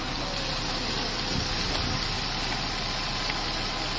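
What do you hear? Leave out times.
Massey Ferguson 375 tractor's four-cylinder diesel engine running steadily, driving a tubewell's centrifugal water pump through its power take-off shaft and a flat belt.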